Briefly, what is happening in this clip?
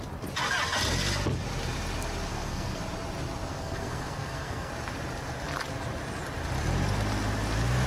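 Chrysler Sebring sedan: a door shuts.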